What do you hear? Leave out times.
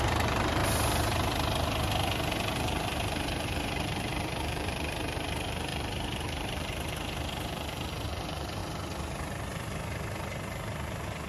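Scania P280 truck's five-cylinder diesel engine idling steadily.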